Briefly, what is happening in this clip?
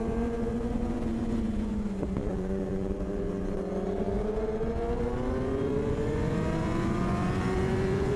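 Sportbike engine revving up in one long pull.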